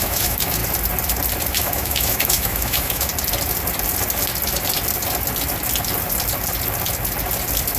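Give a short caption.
Steady rain falling.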